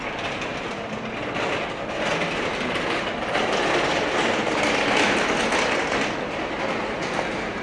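Loud street noise, an even rushing din that swells to its loudest about halfway through and then eases, with a couple of sharp clicks near the end.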